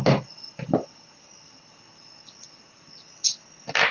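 Tools being handled on a desk: two dull knocks in the first second, then a couple of sharp clicks near the end as a plastic screwdriver-bit case is picked up.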